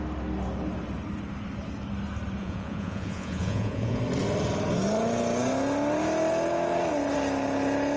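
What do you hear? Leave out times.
American muscle car engines revving hard.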